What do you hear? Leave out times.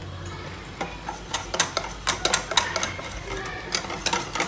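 Wire whisk beating a thick batter in a glass bowl.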